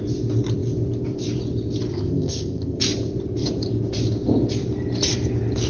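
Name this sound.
hum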